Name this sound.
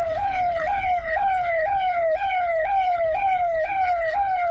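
ambulance siren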